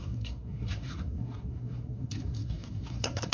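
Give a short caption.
Someone biting and chewing mouthfuls of freezer frost close to the microphone: irregular crisp crunches throughout, with a few louder bites.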